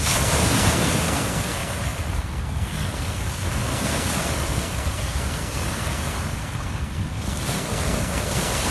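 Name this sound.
lake waves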